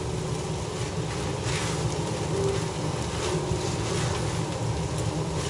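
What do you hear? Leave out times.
Steady electrical buzz and hum of an induction hob heating a pan at high power, with a few soft scrapes of a wooden spatula stirring rice in the pan.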